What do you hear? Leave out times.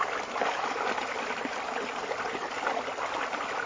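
Spring-fed brook running steadily, a close, even babble of trickling water.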